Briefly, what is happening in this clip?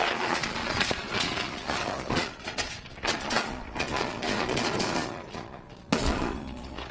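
Folding steel wire-mesh field racks being handled and unfolded, the metal grids clattering and clicking against each other, with rustling of cloth.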